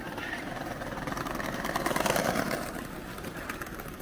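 A road vehicle passing close by on a city street: its noise builds to a peak about halfway through, then fades.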